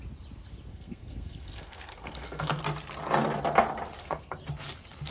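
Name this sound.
sheet rustling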